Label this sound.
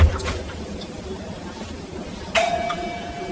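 bug zapper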